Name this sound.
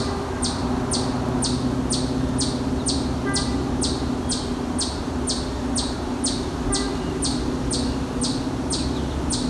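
insect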